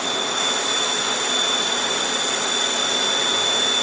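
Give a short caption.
CNC vertical milling machine roughing a part with an end mill: a steady high whine, with lower tones coming and going as the tool cuts.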